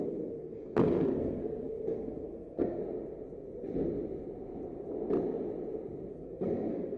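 Padel rally: the ball popping sharply off solid padel rackets and the court, about six hits at uneven intervals of one to two seconds, each ringing on in an echoing enclosed hall.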